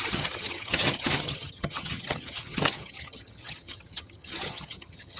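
Close rustling and crackling of plants and brush being handled, an irregular run of small crackles and snaps.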